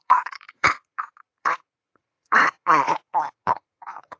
Sound effects > Human sounds and actions
Throat Slit
I recorded this thing with my phone's microphone.
gore, death